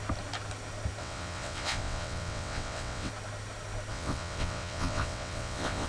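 Irregular clicks of a computer mouse, a few louder ones about one and a half and four and a half seconds in, over a steady low hum.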